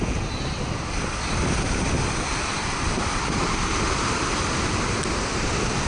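Wind buffeting the microphone in low, gusty rumbles over the steady wash of ocean surf breaking on the beach.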